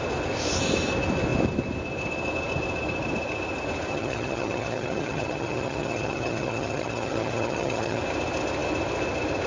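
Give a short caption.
English Electric Class 20 diesel locomotive's eight-cylinder engine working as it pulls slowly away, a steady low rumble under a constant high-pitched whistle.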